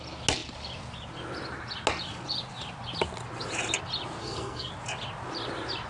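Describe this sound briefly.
Hammer driving fence staples into a wooden fence post.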